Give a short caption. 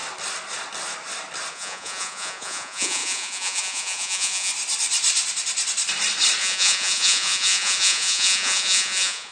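Electric detail sander with a triangular pad running against wood, a steady motor hum whose pitch shifts between passes.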